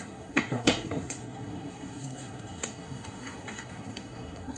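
Scissors cutting a folded sheet of paper: a few short snips in the first second and a half and another near three seconds, with faint paper handling between.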